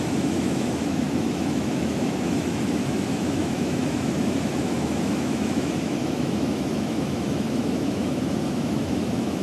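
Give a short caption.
Steady rush of river water pouring over a weir, an unbroken noise strongest in the low-middle range.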